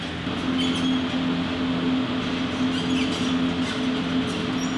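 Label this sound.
machine hum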